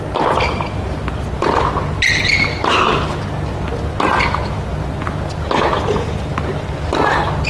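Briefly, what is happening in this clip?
Tennis rally.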